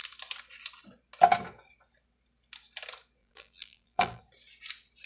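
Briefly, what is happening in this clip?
Paper butter wrapper crinkling and rustling in bursts as butter is cut from the stick with a table knife.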